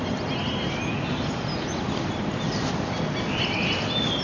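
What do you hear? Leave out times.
Outdoor ambience.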